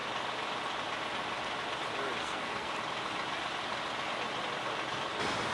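Steady low noise of idling coach buses, with no distinct events, shifting slightly near the end.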